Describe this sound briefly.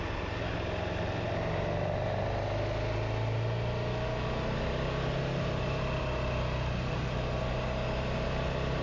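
Motorcycle engine running steadily while riding, its engine speed rising and falling slightly, over a steady rush of wind and road noise.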